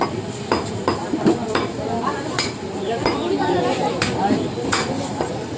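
Meat cleaver chopping beef on a wooden log chopping block: about ten sharp chops at an uneven pace, roughly one every half second to second.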